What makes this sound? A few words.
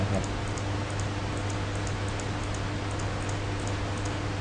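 computer mouse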